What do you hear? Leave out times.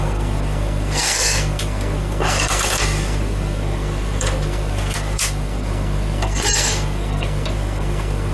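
Hands working inside an opened oscilloscope chassis.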